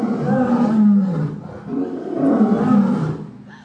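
A lion roaring in two long, deep calls. Each call slides down in pitch, and the second fades away near the end.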